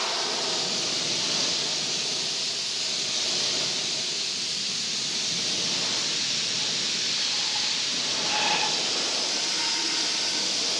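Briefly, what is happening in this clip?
Compressed-air gravity-feed spray gun hissing steadily as it sprays black paint.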